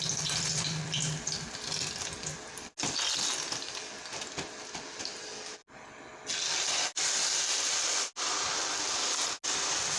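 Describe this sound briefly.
Hot coconut oil sizzling steadily as batter-coated plantain fritters deep-fry in a pan.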